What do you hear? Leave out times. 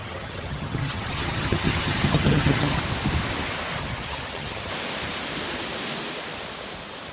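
Sea surf breaking on rocks and washing onto a cobble beach, swelling and easing with each wave. Gusts of wind buffet the microphone several times.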